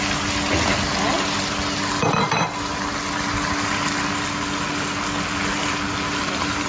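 Onion-tomato curry masala sizzling steadily in a frying pan as raw potato chunks are tipped in and stirred with a wooden spoon, with a short clatter a little under two and a half seconds in.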